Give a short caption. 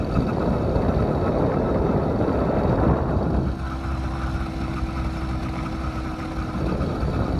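80cc gas engine of a motorized bicycle running steadily while riding, under a rough rushing noise of tyres on gravel.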